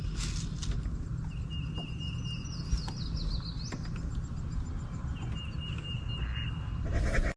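A bird sings in the background over a steady low rumble, with a held high whistled note and a quick run of repeated higher notes. The sound cuts out briefly near the end.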